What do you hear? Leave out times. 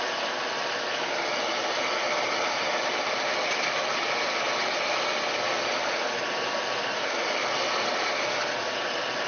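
Handheld hair dryer blowing steadily over freshly painted MDF to dry the paint.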